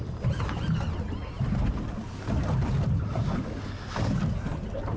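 Wind buffeting the microphone in an uneven low rumble, over the noise of a boat drifting on open water.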